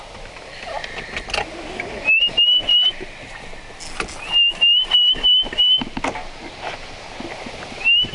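Three quick runs of short, high whistled notes, four to six evenly spaced notes in each, each note sliding up slightly. Under them is the low rumble of a vehicle, which swells near the end.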